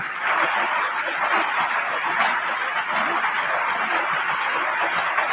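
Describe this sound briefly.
Steady rain, an even hiss that holds without a break, with faint scattered ticks.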